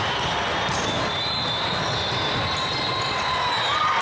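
Volleyball being struck in a large, echoing hall, with sharp smacks near the start and again near the end, over a steady din of play and spectators from many courts.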